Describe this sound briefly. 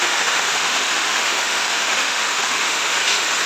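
Heavy rain falling steadily on a road and roadside plants: an even, unbroken hiss.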